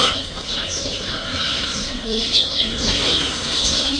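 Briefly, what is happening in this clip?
Small birds chirping throughout.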